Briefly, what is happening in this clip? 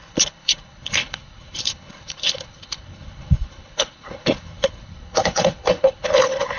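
Small handling sounds: a strawberry-shaped zippered pouch being opened and sequins and confetti sprinkled onto slime in a glass dish, heard as scattered light clicks and rustles.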